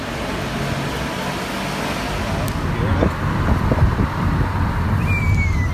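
Street traffic noise: a steady rumble of passing vehicles that grows slowly louder, with a few short knocks in the second half.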